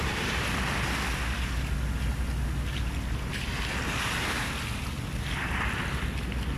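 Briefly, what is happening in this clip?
Small waves breaking and washing up a sandy beach.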